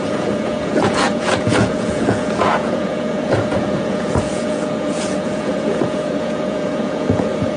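Cardboard boxes being handled: a shipping box's flaps opened and a laptop's retail box taken out and moved about on a stone countertop, giving a string of short knocks and rustles, the loudest at the very start. A steady faint hum runs underneath.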